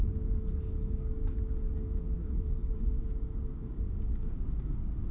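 Cabin noise inside a Lufthansa Airbus A321 rolling on the ground after landing: a steady low rumble with a thin steady hum that stops about four seconds in.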